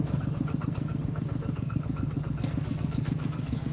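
Small single-cylinder engine idling steadily, with an even, rapid beat of about ten pulses a second.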